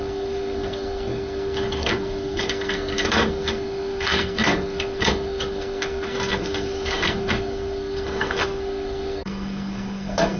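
Plantains being turned over by hand on the wire rack of a tin-plate stovetop oven: a string of irregular light knocks and metallic clicks, the loudest in the middle, over a steady low hum.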